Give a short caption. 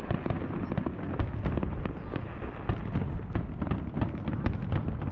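Fireworks display: aerial shells bursting in quick succession with a dense crackle between the bangs.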